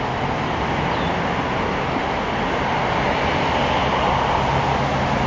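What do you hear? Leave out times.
A steady low engine hum under wind noise.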